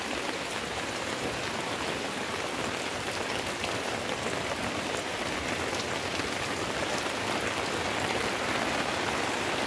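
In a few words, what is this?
rain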